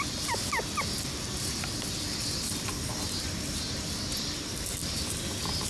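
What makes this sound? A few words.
puppy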